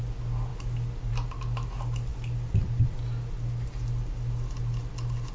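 Light scattered clicks and ticks of a tool working the rotor nut loose on a Penn Spinfisher VI 7500 spinning reel, with two soft knocks about halfway through, over a steady low hum.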